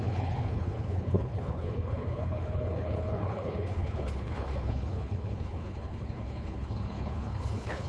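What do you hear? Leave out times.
Caterpillar C13 diesel engine of a NABI 40-foot transit bus, heard from the rear seats.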